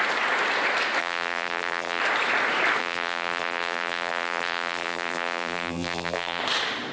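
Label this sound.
applause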